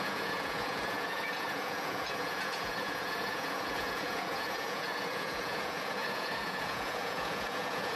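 Breville espresso machine's pump running with a loud, steady buzz while it pushes water through the locked-in portafilter to pull a shot.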